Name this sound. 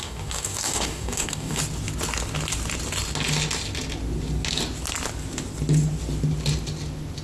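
plastic bag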